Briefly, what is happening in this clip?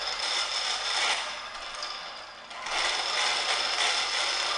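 A power tool working scrap wood.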